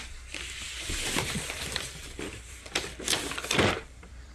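Toy packaging being handled and pulled at, with faint rustling, then a few sharp knocks about three seconds in, the last and loudest a thud.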